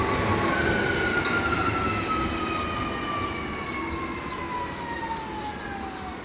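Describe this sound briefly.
Metrovalencia series 4300 electric train pulling away, its electric drive whining in thin tones that glide steadily down in pitch over a running rumble, fading as it moves off.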